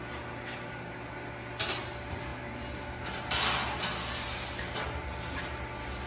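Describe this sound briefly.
Large steel sheet knocking and scraping against a press brake's die and back gauge as it is slid into place.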